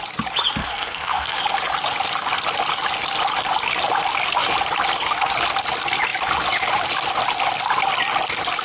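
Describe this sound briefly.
Water of a small stream trickling and splashing over a log, frothing into bubbles.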